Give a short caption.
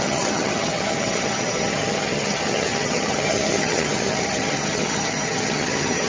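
Dyson cordless stick vacuum running on carpet: a steady rush of suction with a constant high motor whine.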